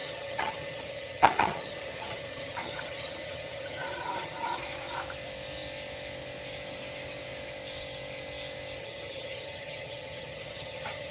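Steady hum of an electric water pump running, with a double sharp knock of plastic toys clattering in a basin about one and a half seconds in and a few lighter clatters after.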